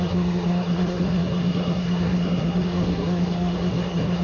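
Steady low hum with an even hiss underneath, unchanging background noise with no distinct events.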